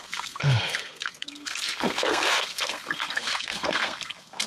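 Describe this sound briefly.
Shallow creek water splashing and sloshing as hands scoop and pack mud into a stick dam, with irregular wading steps through the water.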